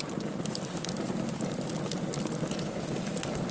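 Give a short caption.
Wood fire burning in a fireplace: a steady low rush of flames under frequent sharp crackles and pops, with a few louder pops scattered through.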